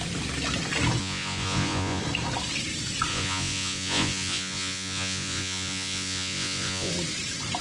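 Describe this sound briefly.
Kitchen faucet running into a stainless steel sink, water splashing as a puppy is rinsed under it, with a few brief knocks.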